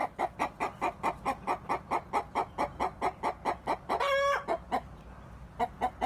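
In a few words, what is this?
chicken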